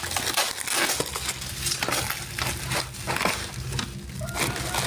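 Bubble wrap and plastic packaging crackling and rustling as they are handled and pulled off, in a dense run of rapid small crackles.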